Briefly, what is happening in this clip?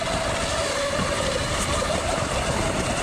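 Electric dirt bike's motor whining while riding.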